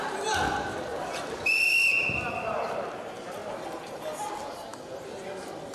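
A thud of a body hitting the wrestling mat, then about one and a half seconds in one short, shrill blast of the referee's whistle, the loudest sound here, stopping the action, with voices in an echoing sports hall.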